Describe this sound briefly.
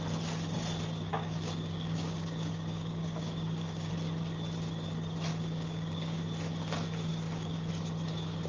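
Scattered light clicks and taps of people eating at a table, over a steady low hum.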